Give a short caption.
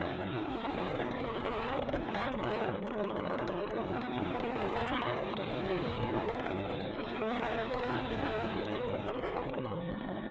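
Loud, steady wind rushing and buffeting over the microphone of a camera in flight.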